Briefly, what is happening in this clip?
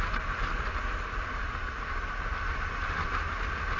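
Steady wind rush and road noise from a Honda Silverwing 600 maxi-scooter cruising on an open road, picked up by a bike-mounted camera, with a drone running underneath. A few faint ticks come through now and then.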